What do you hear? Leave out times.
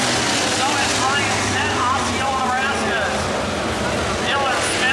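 Dirt-track modified race car engines running steadily.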